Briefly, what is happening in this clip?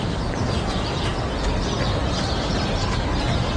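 Small birds chirping over and over in short high notes, over a steady low rumble of city traffic.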